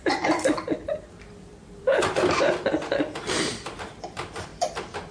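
Toddlers babbling and making short vocal sounds, with a couple of sharp clicks near the end.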